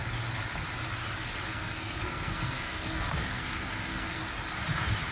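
Fried chicken pieces sizzling in a frying pan in a simmering fish-sauce glaze: a steady, even hiss.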